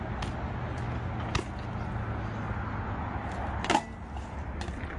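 BMX bike tyres rolling on concrete with a steady rumble, a few light clicks, and a sharp clack about four seconds in as the bike hits a skatepark box ledge.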